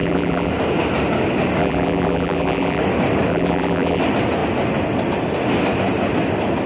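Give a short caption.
R160 subway train on an elevated steel structure pulling away.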